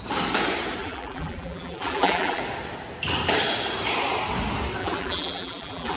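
Squash rally: the rubber ball is struck by racquets and smacks off the court walls, a sharp echoing impact about every second or so, with short high squeaks from players' shoes on the wooden court floor.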